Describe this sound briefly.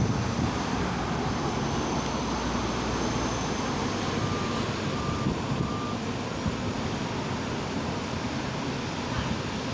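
City transit bus engine running with steady traffic noise around it as the bus moves out of the terminal.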